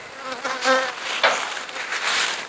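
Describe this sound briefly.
Honeybees buzzing as they fly around the hives.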